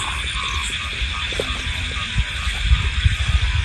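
Frogs croaking in a steady night chorus, short calls repeating several times a second. In the second half, footsteps and rustling on a muddy path add low thuds.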